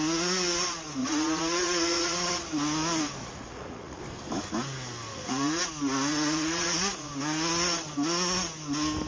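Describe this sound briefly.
1996 KTM 125 SX single-cylinder two-stroke engine revving up and dropping back again and again as the bike is ridden hard up a dirt track, heard from on the bike.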